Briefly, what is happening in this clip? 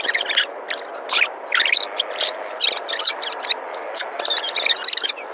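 Hands working in the shallow water and mud of a lotus pond, pulling up young lotus shoots.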